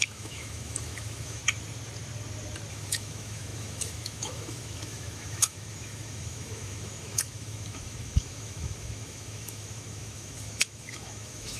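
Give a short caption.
Close-up mukbang chewing of fried tofu dipped in shrimp paste: scattered sharp wet mouth clicks and smacks over a steady low hum.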